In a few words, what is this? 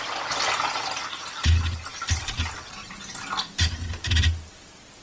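water tap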